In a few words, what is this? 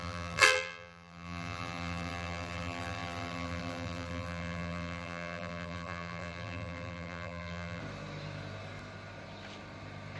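traffic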